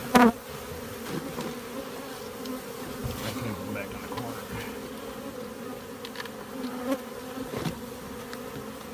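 Africanized honey bee colony buzzing as a steady hum, with a short loud knock about half a second in and a few faint knocks of handling later.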